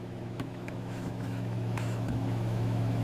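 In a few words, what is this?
machine hum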